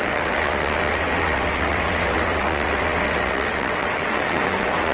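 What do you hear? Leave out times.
Finger-joint line machinery running with a steady low electric-motor hum and mechanical noise.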